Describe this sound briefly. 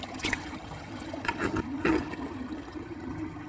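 Small fish and water sloshing in a plastic bucket as a hand stirs through the catch.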